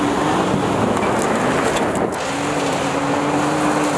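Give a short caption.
Ram 1500 RHO's 3.0-litre Hurricane twin-turbo inline-six running hard on a dirt track, its pitch wavering up and down, over a loud hiss of tyres spraying dirt.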